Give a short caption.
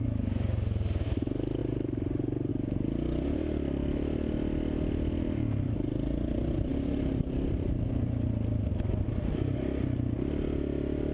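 Kawasaki KLR650's single-cylinder four-stroke engine pulling on a dirt trail, its pitch rising and falling with the throttle.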